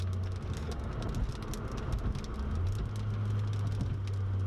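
Turbocharged VR6 engine of a Mk2 Golf, heard inside the cabin as a steady low drone while cruising at low revs in a high gear. The drone breaks up for a couple of seconds near the start and then settles again. A stream of sharp ticks and crackles runs over it.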